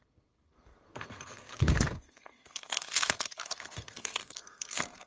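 Foil-lined trading-card booster pack crinkling and tearing as it is opened by hand, with a dull thump about one and a half seconds in.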